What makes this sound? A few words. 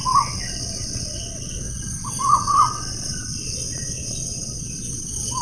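parrot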